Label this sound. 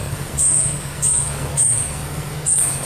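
animal call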